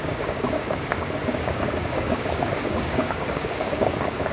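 A pot of thin lentil dal bubbling at a boil, a steady stream of small, irregular pops and blips.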